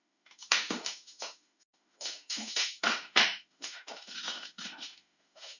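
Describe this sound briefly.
Hard plastic parts of an Electrolux Ergorapido cordless stick vacuum being handled and snapped together: a run of sharp, irregular clacks and rattles.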